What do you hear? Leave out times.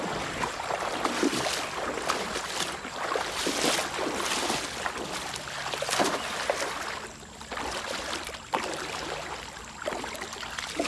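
Shallow river water splashing and sloshing as a man wades and throws a cast net, with many short splashes from the net and his legs moving through the water.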